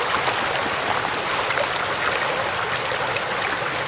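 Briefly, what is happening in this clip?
Shallow creek water flowing steadily over stones, an even rushing ripple.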